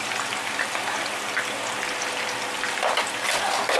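Potato pieces frying in hot oil in a skillet: a steady sizzle with light crackling, and a few sharper crackles about three seconds in and near the end.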